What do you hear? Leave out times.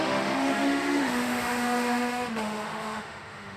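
Rally car engines at full throttle as several cars pass at speed one after another, the revs climbing and dropping through gear changes. The sound cuts abruptly between passes.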